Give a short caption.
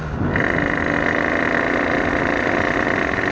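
Engine of an 88cc DRD pit bike running under throttle while riding, steady and loud.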